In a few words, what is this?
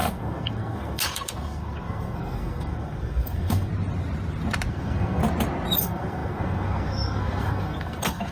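pet carrier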